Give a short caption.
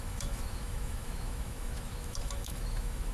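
Ratchet of a click-type torque wrench and its socket working cam cap bolts on an aluminium cylinder head: sharp metallic ticks and clinks at irregular intervals.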